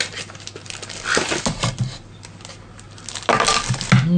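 Clear plastic bag holding a coiled USB cable crinkling and rustling as it is handled, in short irregular bursts, loudest near the end with a sharp knock as it is set down.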